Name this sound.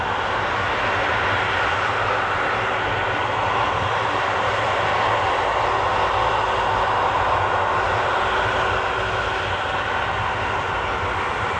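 jet engine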